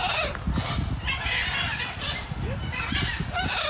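Blue-and-yellow macaw giving a series of short, harsh squawks, about six in four seconds.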